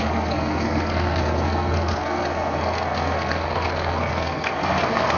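Old harvest machinery running steadily: a low engine hum under a constant mechanical noise, the higher part of the noise shifting slightly about five seconds in.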